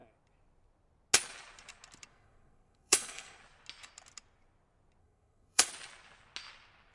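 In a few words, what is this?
air rifle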